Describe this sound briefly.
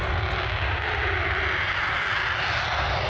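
F-22 Raptor's twin afterburning turbofans at full power through a takeoff run and steep climb: loud, continuous jet noise with a deep rumble underneath.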